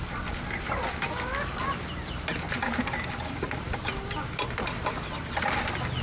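Thin bamboo strips clicking and rustling as they are woven by hand, with a few sharp taps about two and a half and four and a half seconds in. Chickens cluck in the background.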